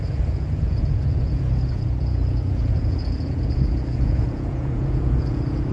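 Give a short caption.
An engine running nearby.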